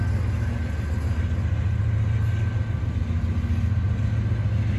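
Union Pacific diesel locomotives of an intermodal stack train passing close by, their engines running with a steady low rumble.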